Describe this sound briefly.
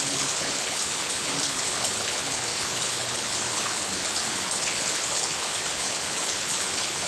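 Steady rain falling, an even hiss dotted with many small drop taps.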